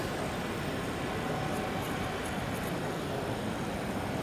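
Model train running on a layout's track over the steady background din of a crowded exhibition hall, with a few faint clicks.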